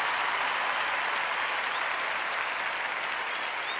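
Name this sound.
crowd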